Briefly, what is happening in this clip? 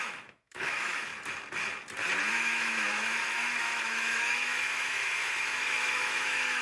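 Countertop jug blender motor running at speed, blending chunks of fruit with milk into a smoothie. Its pitch dips and recovers several times under the load.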